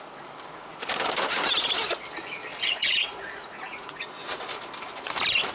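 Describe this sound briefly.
A flock of budgerigars flapping their wings in repeated short flurries, with chirps in between.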